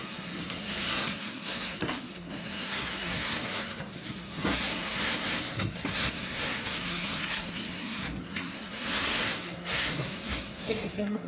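A plastic bag crinkling and rustling as it is worked around a fuel oil filter canister, in irregular crackles over a steady low hum.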